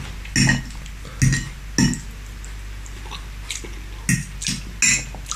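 A metal fork clicking against a plate a handful of separate times, with faint chewing in between.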